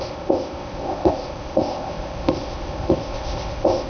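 Pen stylus writing on a tablet screen: a series of light taps, roughly one every half second, with faint scratching between them, over a faint steady low hum.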